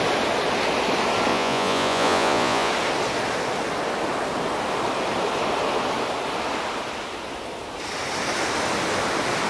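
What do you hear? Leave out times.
Small sea waves breaking and washing up a sandy beach.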